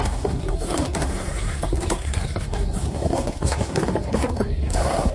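Outdoor ambience with a steady low wind rumble on the microphone and scattered light knocks from handling. A pigeon coos faintly near the end.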